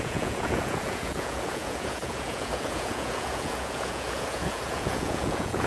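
Steady rush of wind on the microphone and water along the hull of a 28-foot boat under way.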